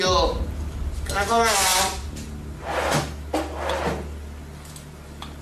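Voices speaking indistinctly in a small room, with a clatter like a drawer or cupboard being opened or shut, over a steady low hum.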